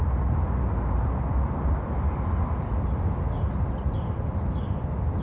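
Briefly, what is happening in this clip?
Steady low rumble of road traffic.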